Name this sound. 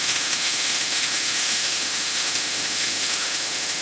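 frying pan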